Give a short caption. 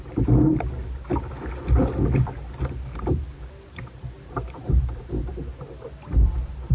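Water slapping and sloshing against a Hobie Revolution 16 kayak's plastic hull, with irregular knocks and thumps on the hull.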